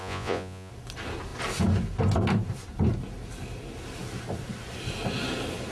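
A few dull thumps and knocks about one and a half to two and a half seconds in, from people moving and bumping against a cloth-draped table as a woman is lowered onto it. A soft hiss follows near the end.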